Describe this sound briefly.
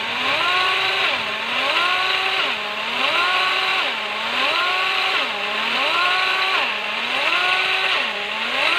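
Air-powered drive of a converted 50-ton bottle jack running.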